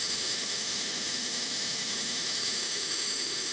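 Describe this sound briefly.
Small DC motor and its plastic gearing whirring steadily as it drives the generator's cooling fan, running on about half a volt from the Peltier thermoelectric generator and slowly picking up speed.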